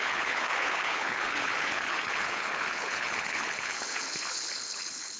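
Audience applauding, many hands clapping in a dense, even patter that slowly gets quieter toward the end.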